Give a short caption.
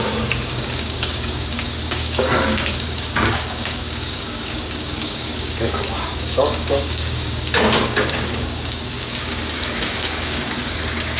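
Sardines sizzling and crackling in a hot cast-iron frying pan, over a steady low hum. A few knocks of pans being handled on the hob break in.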